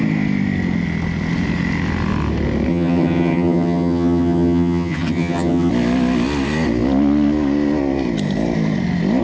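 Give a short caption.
Motocross bike engine heard up close from a bike-mounted camera. It revs up and down over and over as the rider accelerates, shifts and backs off around the track.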